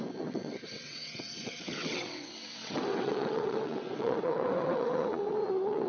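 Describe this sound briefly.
Electric 700-class RC helicopter (Synergy E5 Stretch on 12S with 695 mm blades) flying aerobatics, its rotors giving a loud buzzing drone that wavers in pitch.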